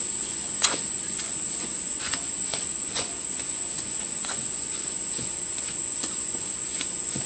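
A spatula stirring dry flour mix in a stainless steel bowl, giving light, irregular clicks and taps against the metal, the loudest about half a second in. A steady high-pitched whine runs underneath.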